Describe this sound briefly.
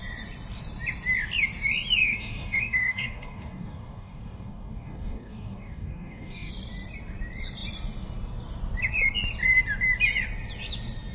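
Songbirds singing and calling.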